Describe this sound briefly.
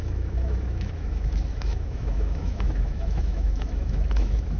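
Mitsubishi Pajero V80 driving slowly off-road, heard from inside the cabin: a steady low engine and drivetrain rumble, with scattered light clicks and ticks.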